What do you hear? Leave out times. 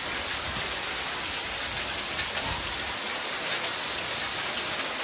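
Heavy rain pouring steadily.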